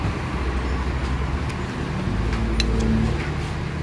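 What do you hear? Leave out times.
Steady low rumble of passing road traffic.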